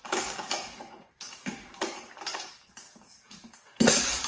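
Irregular clicks and rustles of hands handling a portable gas grill and its plastic wrapping, with a sharper click about three and a half seconds in.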